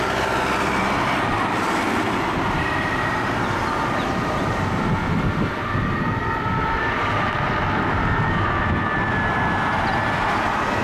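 Cars driving past on a road, with a steady rush of tyre and engine noise. A distant emergency-vehicle siren fades out in the first second and is faintly heard again later.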